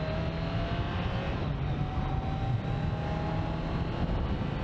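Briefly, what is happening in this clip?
Kawasaki Z900's inline-four engine pulling under acceleration.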